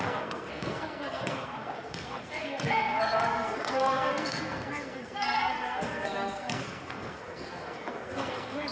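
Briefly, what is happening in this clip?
A basketball being dribbled and bouncing on a hardwood gym court during a game.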